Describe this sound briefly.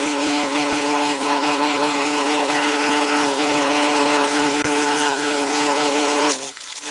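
Wasp buzzing: a steady drone with a slightly wavering pitch.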